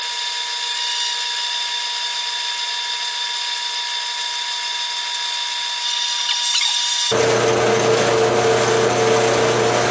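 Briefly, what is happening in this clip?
Drill press running a 3/16-inch end mill through nylon on a homemade milling spindle, a steady machine hum with the cutter working in the cut.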